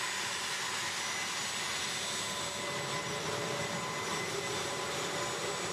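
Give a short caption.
An A-10 Thunderbolt II's twin General Electric TF34 turbofan engines running loud as the jet taxis.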